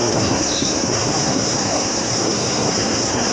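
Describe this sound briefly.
Steady high-pitched chorus of insects such as crickets.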